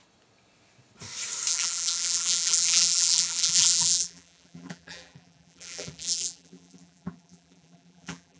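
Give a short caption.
Hands mixing pieces of goat meat with chopped vegetables and seasoning in a mixing bowl: a long run of soft, wet clicks and squelches.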